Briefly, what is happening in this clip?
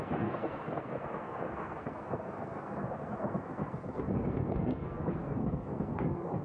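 Thunder rumbling over rain: a dense, continuous rumble.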